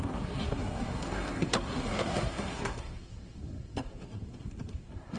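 Low, steady running noise of a van heard from inside its cabin, with three sharp clicks about a second apart in the middle.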